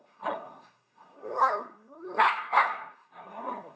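Dog barking excitedly, a run of about five barks, some sliding down and up in pitch.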